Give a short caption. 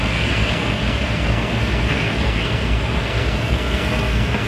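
Spider excavator's diesel engine running steadily, a continuous low rumble.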